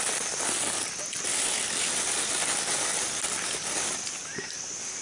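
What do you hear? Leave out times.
A man eating roasted meat close to the microphone: rustling, crunching and sharp clicks of chewing and handling, in bouts.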